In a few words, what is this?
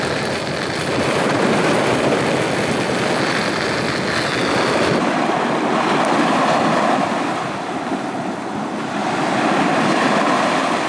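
ocean waves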